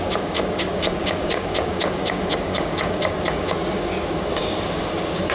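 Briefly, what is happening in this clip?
Chef's knife chopping Italian parsley on a wooden cutting board.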